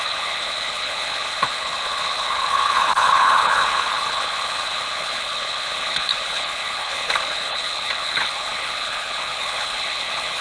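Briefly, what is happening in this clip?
Steady loud hiss like radio static.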